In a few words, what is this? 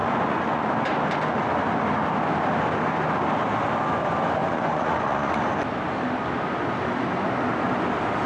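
traffic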